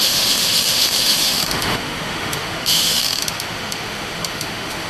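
Fly reel's click-and-pawl drag ratcheting as the spool turns while a heavy trout is played: a fast continuous buzz that stops about two seconds in, a short burst again around three seconds, then slower single clicks. A brief scuff of handling comes just before the first buzz stops.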